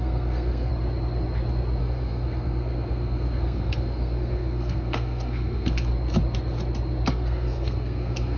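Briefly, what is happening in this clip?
Scattered light clicks and taps from a kitten's paws and claws on a tile floor and a plastic litter box as it pounces after a laser dot.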